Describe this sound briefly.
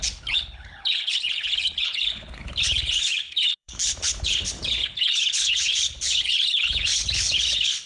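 Budgerigars chattering and chirping in quick, warbling runs.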